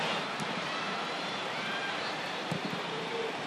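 Field sound of a women's soccer match in an almost empty stadium: a steady wash of background noise with faint distant shouts from players and a sharp knock near two and a half seconds in.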